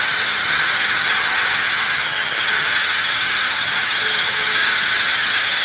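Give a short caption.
Dental suction tube in a child's mouth during a tooth extraction, running as a steady hiss.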